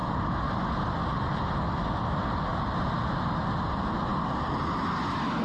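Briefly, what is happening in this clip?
Steady, loud jet engine noise from an F/A-18 Hornet fighter's twin engines at high power on an aircraft carrier's catapult.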